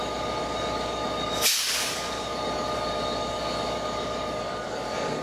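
NJ Transit diesel locomotive idling with a steady low drone and constant whining tones. About one and a half seconds in, a sharp burst of air hiss fades within half a second. The low drone weakens shortly before the end.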